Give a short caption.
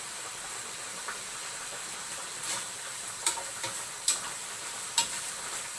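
Diced bacon sizzling in a frying pan on a gas hob, a steady hiss, with scattered sharp clicks as a utensil stirs against the pan.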